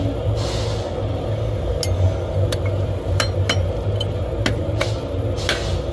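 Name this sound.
sheave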